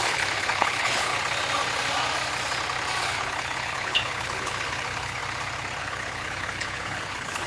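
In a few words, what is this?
pickup truck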